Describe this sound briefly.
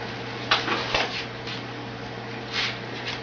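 A white cockatoo moving about on a wooden tabletop: a few short scratchy sounds.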